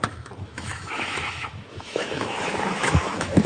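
Ice skates scraping and gliding on rink ice, with a few sharp clicks of hockey sticks striking a small ball and the ice.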